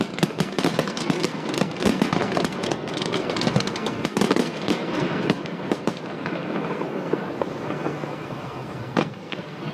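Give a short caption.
Aerial fireworks shells bursting in quick succession.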